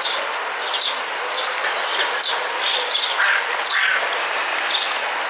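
Small birds chirping repeatedly: short, high, falling chirps about twice a second, with two louder, lower calls a little past the middle, over faint steady outdoor background noise.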